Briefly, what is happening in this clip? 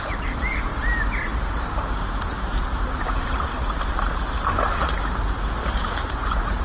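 Steady rushing of river water.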